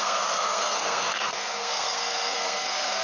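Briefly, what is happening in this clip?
Band saw cutting a curve through a thick wooden slab: a steady sawing noise of the blade through the wood over the running machine, with several abrupt shifts in tone.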